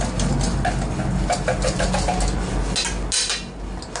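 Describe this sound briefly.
A utensil clinking and scraping against a small metal mixing bowl as egg batter is stirred by hand, in quick, irregular taps.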